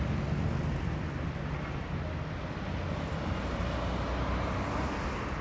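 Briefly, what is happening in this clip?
City street traffic: a bus and cars passing, with a steady low engine hum.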